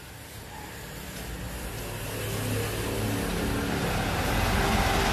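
Engine noise of a passing road vehicle, a low rumble that grows steadily louder over a few seconds.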